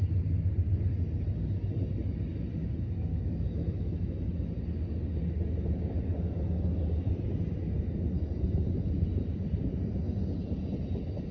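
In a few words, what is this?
passenger train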